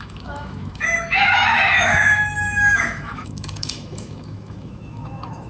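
A rooster crowing once, a single call of about two seconds starting about a second in. Two short sharp clicks follow soon after.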